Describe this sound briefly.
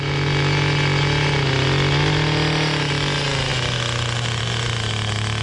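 Small gas-engine rototiller running at high speed as its tines work hard, dry lawn.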